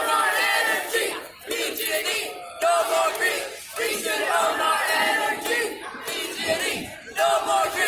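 A crowd of protesters chanting together in short shouted phrases, each a second or two long, with brief breaks between them.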